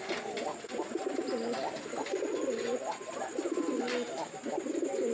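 Domestic pigeons cooing, with several rolling coos overlapping one another throughout.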